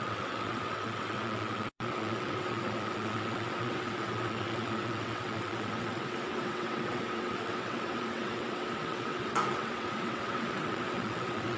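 A steady mechanical hum, with a single sharp click a little under ten seconds in.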